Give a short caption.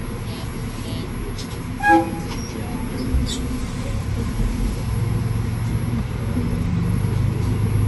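Tsugaru Railway diesel railcar running along the line with a steady rumble.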